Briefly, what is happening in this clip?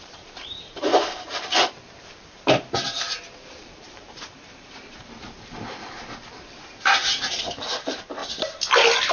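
Handling of a metal bread tray and a bowl of water while shaping dough.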